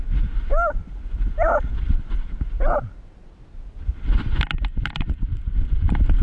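Beagle giving three short, excited barks about a second apart. After a brief pause, a quick run of thuds and knocks comes from the strapped-on camera being jolted as the dog runs across the grass.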